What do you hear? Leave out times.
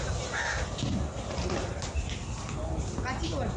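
Bird calls outdoors.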